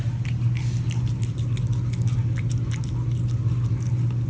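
A cat eating wet canned cat food from a glass bowl: quick, irregular wet chewing and small clicks, over a steady low hum.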